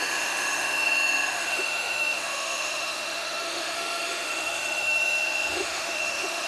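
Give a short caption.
Heavy electric drill driving a reduction gearbox to screw a steel pile into the ground, running steadily under load with a high gear whine.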